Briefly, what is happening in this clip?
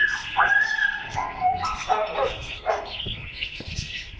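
Parrots calling: a jumble of short squawks and chirps.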